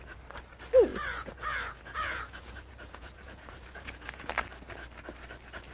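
A short, loud falling cry about half a second in, followed by a quick run of harsh calls like a crow's caws, over footsteps and stroller wheels crunching on a gravel path.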